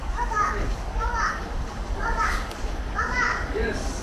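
A young child's voice, four short high-pitched calls about a second apart, over a steady low rumble.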